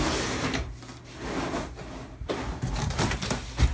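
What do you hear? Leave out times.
Hard black plastic training-dummy body being lifted out of a cardboard box, its plastic rubbing and scraping against the cardboard flaps.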